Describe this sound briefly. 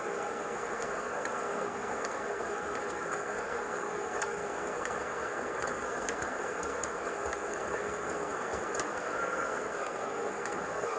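Silvercrest stand mixer's motor running steadily with a whine, its dough hook kneading a flour-and-water bread dough, with a few light clicks.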